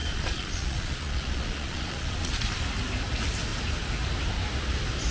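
Outdoor ambience: a steady, fluttering low rumble, with a few faint short chirps or ticks higher up.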